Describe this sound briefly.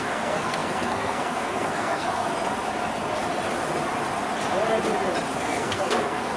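Busy restaurant kitchen noise: a steady roar with indistinct background voices and a few faint knocks.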